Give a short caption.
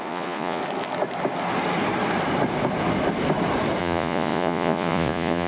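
Northern class 323 electric multiple units moving through the station on wet track in heavy rain: a steady rush of wheel and rail noise with a few clicks over the joints.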